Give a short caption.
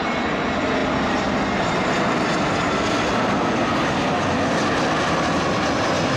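Jet airliner's engines during landing approach and touchdown.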